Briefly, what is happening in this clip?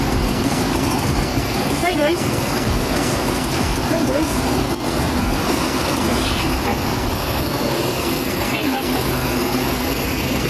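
Steady city street noise, a constant traffic rumble, with faint voices of people passing by.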